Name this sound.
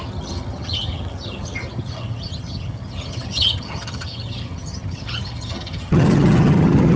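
engine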